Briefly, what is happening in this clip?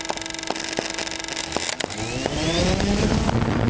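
Sharp irregular crackling ticks over a steady tone.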